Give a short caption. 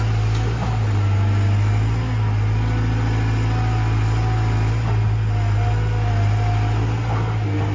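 Caterpillar 320 GC hydraulic excavator's diesel engine running steadily under load with a strong low hum, and a higher whine from the hydraulics that wavers in pitch as the arm works. A few short knocks of brush and debris being handled break in.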